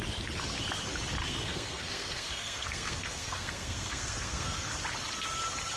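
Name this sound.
horses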